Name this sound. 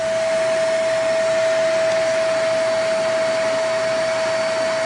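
vacuum cleaner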